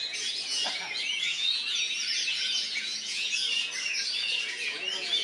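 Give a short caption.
Many caged Oriental magpie-robins (kacer) singing at once in a dense, unbroken chorus of rapid high chirps and whistles.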